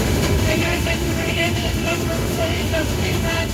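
Race car engines running, a steady low rumble, under a man's voice.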